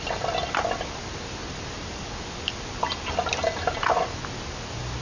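Water poured from a glass measuring cup onto a coffee carafe's plastic lid, around its gasket, splashing and dripping in two short spells about three seconds apart.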